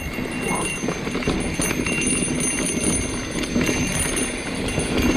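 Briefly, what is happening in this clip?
Mountain bike rolling along a dirt trail: steady tyre and riding noise with rattling, clicks and knocks from the bike.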